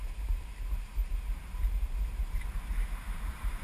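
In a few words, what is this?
snowboard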